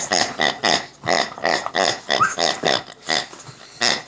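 Orange rubber pig dog toy giving short grunting oinks as it is squeezed, about three a second in an uneven run, with a brief lull near the end.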